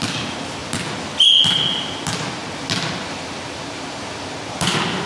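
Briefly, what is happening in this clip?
A volleyball being struck by players' hands and forearms as it is passed back and forth.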